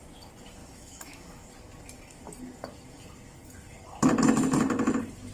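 Wooden spatula stirring fried popiah through thick sauce in a wok, with soft scrapes and light clicks. About four seconds in, a louder buzzing rattle lasts about a second.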